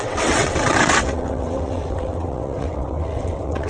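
Rustling handling noise from a fishing rod and reel being worked over a hooked fish, lasting about the first second, then faint low background with a single click near the end.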